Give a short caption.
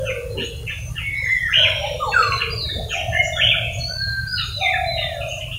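Several wild birds chirping and calling together: many short, quickly falling chirps.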